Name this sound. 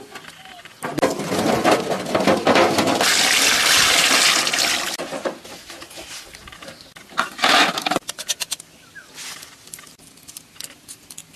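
pouring water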